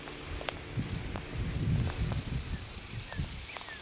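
Low rumbling wind buffeting the microphone over the steady hum of a vehicle's engine and road noise. The rumble swells about two seconds in.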